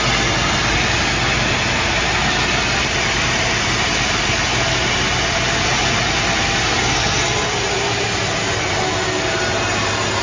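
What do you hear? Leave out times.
Large bandsaw mill running steadily, its band blade ripping lengthwise through a big teak log.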